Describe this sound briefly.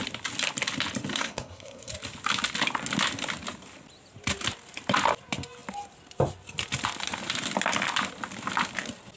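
Hands crushing reformed blue gym chalk donuts, the chalk crunching and crumbling into powder in bursts with short pauses between.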